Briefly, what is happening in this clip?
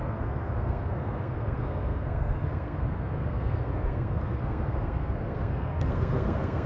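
Steady low rumble with a light hiss from a bass boat's electric trolling motor running.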